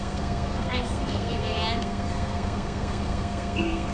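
Steady low drone of a bus running, heard from inside the passenger cabin, with a constant hum under it.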